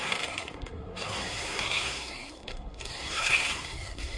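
Spinning reel whirring and clicking in several bursts while a hooked fish pulls against the line.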